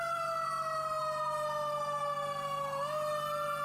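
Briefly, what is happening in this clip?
Fire apparatus sirens in several cuts. First a single wail siren rises and falls slowly.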